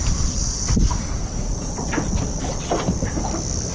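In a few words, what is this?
landing net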